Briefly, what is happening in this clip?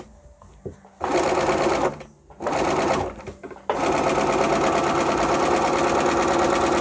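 Bernina B 570 sewing machine stitching a seam through cotton quilt pieces.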